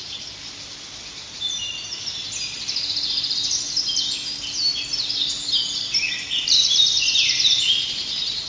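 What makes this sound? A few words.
nature ambience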